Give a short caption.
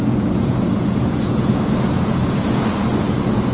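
Wind on the microphone and small waves at the shoreline, over a steady low drone of a boat's engine.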